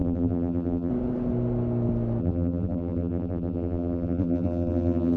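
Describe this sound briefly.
2015 Kawasaki Z800's inline-four engine through an Akrapovic exhaust, heard from the rider's seat on the road.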